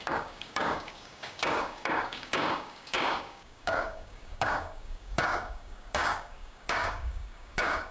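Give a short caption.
Wooden mallet striking a hardwood frame, knocking its mortise-and-tenon joints together.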